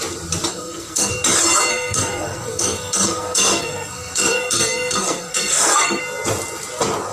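Steel spatula clanking and scraping against a steel kadhai while stirring onions, garlic and chilli powder frying in oil: irregular metallic strikes, about two a second, each with a brief ring.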